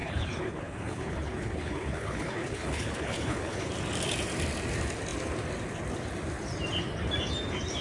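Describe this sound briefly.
Small birds chirping: short high calls now and then, some in quick runs of several notes, over a steady low background rumble.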